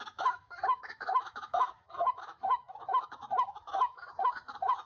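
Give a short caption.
Lure-call recording of white-breasted waterhens calling.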